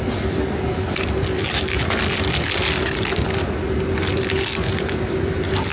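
Supermarket background with a steady low hum. Starting about a second in, there is a spell of crinkling and clicking, with a few more clicks near the end.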